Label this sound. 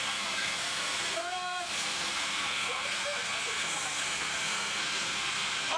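gunfire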